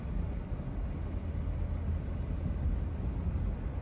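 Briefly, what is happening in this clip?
Steady low rumble of a car driving on a paved road, tyre and engine noise heard from inside the cabin with the windows up.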